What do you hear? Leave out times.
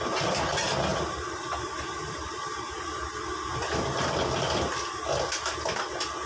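Crab being stir-fried in a wok on a gas stove: a steady roar under the scrape and clatter of a ladle against the wok, with a few sharper knocks.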